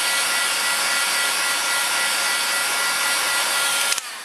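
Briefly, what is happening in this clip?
Bosch heat gun running steadily.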